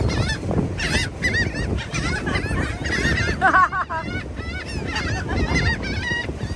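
A crowd of seagulls calling over one another while being fed: many short, repeated cries overlapping throughout.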